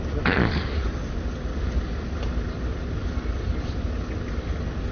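Steady low rumble of road traffic and engines running nearby. A short, loud, pitched call cuts in about half a second in.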